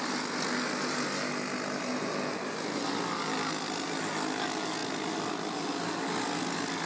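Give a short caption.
A field of racing karts with single-cylinder Briggs & Stratton Animal four-stroke engines running at full throttle on a dirt oval, a steady, loud, continuous engine drone.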